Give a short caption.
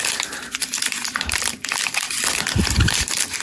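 Plastic wrapper of a trading-card cello pack being torn open and crinkled in the hands: a run of irregular crackles and rustles.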